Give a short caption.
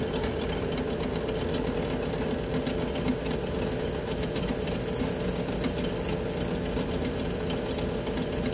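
Metal lathe running while a small boring bar cuts the bolt-nose recess into the face of a rifle barrel's threaded tenon: a steady machine hum.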